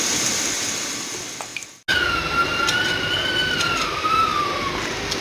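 A steady hiss that fades and cuts off about one and a half seconds in, then a faint wavering whistle-like tone drifting slowly down in pitch. Near the end, a few sharp snips of kitchen scissors cutting fresh coriander leaves.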